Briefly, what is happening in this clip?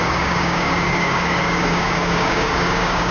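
Steady low rumble of distant engines.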